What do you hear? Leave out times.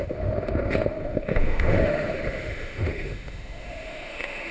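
Underwater camera noise of a spearfisher swimming and rising to the surface: water rushing and knocks.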